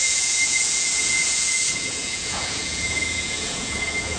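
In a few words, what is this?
steam locomotive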